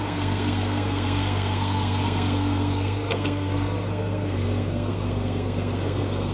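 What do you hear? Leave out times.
Diesel engine of a JCB backhoe loader running steadily as it digs and loads soil, its pitch shifting slightly a few times as the load changes.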